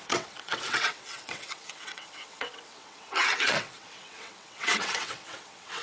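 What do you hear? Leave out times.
Plastic Lego bricks clicking and clattering as they are handled and pressed together, in irregular taps with several louder clusters of clatter.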